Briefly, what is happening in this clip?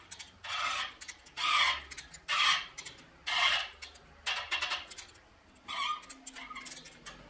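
An M12 tap cutting threads into a brass valve body, turned by hand in short strokes.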